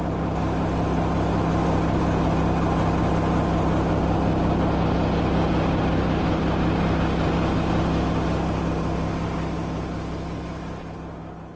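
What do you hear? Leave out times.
A vehicle engine running at a steady speed, loud with an even hum and road or wind noise.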